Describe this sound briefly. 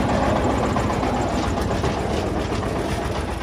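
Diesel engine of a loaded công nông farm dump truck running under load as it drives slowly over a muddy dirt track, with a steady knocking beat.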